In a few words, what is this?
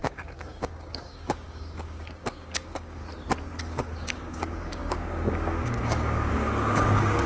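chewing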